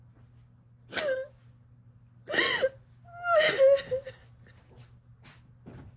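A woman crying: three loud sobbing outbursts in the first half, the middle one rising and then falling in pitch, followed by quieter short breaths.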